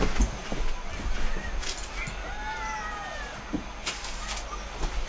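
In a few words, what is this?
room tone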